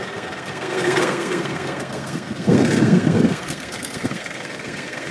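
Small boat engine running steadily as the boat moves out onto the river, with a brief loud low rush about two and a half seconds in.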